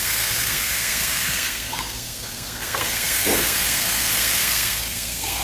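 Smash-burger patty sizzling on a hot steel flattop griddle under a cast-iron burger press: a steady hiss that eases for a moment about one and a half seconds in, then picks back up.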